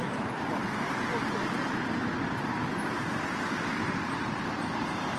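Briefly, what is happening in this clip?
Steady street ambience: road traffic noise running throughout, with faint, indistinct voices.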